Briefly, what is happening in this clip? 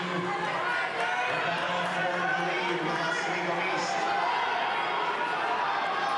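Crowd of spectators cheering and shouting to runners during a race, many voices at once, at a steady level.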